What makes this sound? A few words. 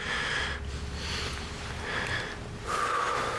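breathing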